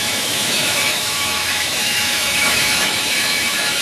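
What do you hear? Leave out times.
Circular sawmill running.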